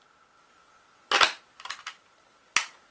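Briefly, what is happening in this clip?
Irregular sharp clicks and knocks of hard plastic parts being handled and set down on a hard surface, some in quick clusters and a few single louder knocks, over a faint steady high whine.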